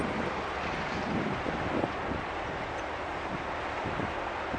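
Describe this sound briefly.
Steady drone of the tanker Sydstraum passing close by.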